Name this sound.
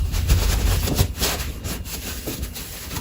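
fabric rustling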